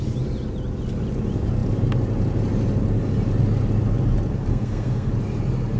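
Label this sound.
car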